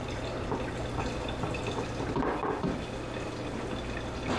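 Pieces of biscuit dough dropped into hot chicken broth in a slow cooker, plopping and splashing, with three quick splashes about halfway through, over a low steady hum.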